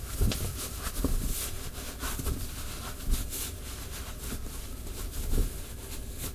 wiping hands in towel
wiping-hands-in-towel, wiping-hands, towel, washing, bathroom